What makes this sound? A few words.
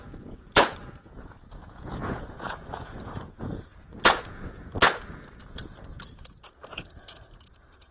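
revolver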